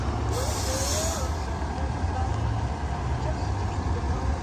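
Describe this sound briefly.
Heavy emergency-vehicle engines running as an ambulance and a fire rescue-engine drive slowly past, a deep rumble throughout.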